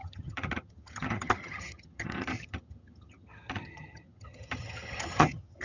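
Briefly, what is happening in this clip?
Spinning reel being cranked and rod handled while fighting a hooked fish, with irregular clicks and rattles. Water sloshes against the small boat's hull.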